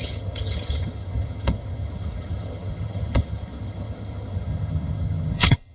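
Mini Striker pistol crossbow firing: one sharp, loud crack of the string release near the end, after a few faint clicks of the bow being handled and brought up to aim.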